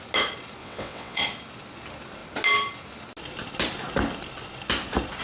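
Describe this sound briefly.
Metal wire potato masher mashing boiled potatoes in a glass bowl: several sharp, ringing clinks of metal striking the glass.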